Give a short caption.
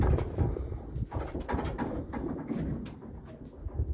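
Short animal calls.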